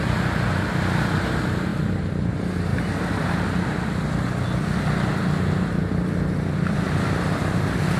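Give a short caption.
Small waves washing onto a sandy beach.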